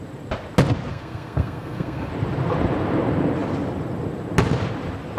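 Aerial firework shells bursting: two sharp, loud bangs about four seconds apart, with a few fainter pops and a low rumble between them.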